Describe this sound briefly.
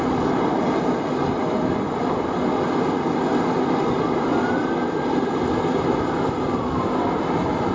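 Softronic Phoenix electric locomotive standing at the platform, its equipment running with a steady, loud hum. Several faint tones glide up and back down a few times.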